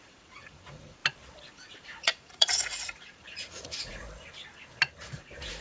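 Metal spoon spreading thick chocolate pudding in a glass baking dish, with a few sharp clinks of the spoon against the glass.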